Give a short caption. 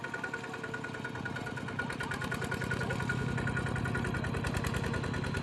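Single-cylinder diesel engine of a two-wheel walking tractor chugging steadily under load as it drags a trailer through deep mud.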